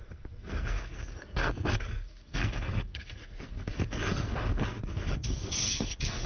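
Close helmet-camera handling noise: rustling, scraping and knocking of the protective veil and gear against the camera over a low rumble, the sounds of working on a roof. About five and a half seconds in comes a short hiss from an aerosol insecticide can being sprayed at a wasp nest.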